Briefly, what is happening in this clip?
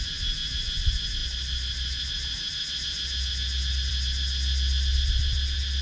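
Cicadas chorusing in a steady, unbroken high drone. A low rumble comes and goes underneath.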